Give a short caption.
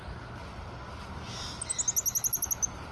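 Goeldi's monkey calling.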